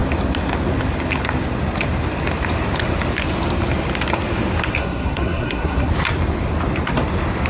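HO-scale brass model train rolling along metal track: a Tenshodo JNR EF58 electric locomotive with its motor and TA gearing, pulling passenger coaches. Steady low rumble of the motor, gears and wheels, with irregular sharp clicks as the wheels cross rail joints and turnouts.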